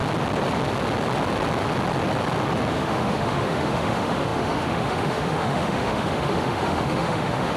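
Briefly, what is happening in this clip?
Small propeller aeroplane in cruise flight: a loud, steady rush of engine, propeller and airflow noise that does not change.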